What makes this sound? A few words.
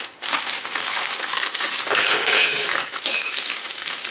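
plastic bag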